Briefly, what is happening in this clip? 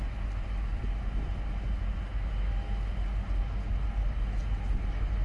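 Steady low engine rumble of a boat running on the water, with no breaks or changes.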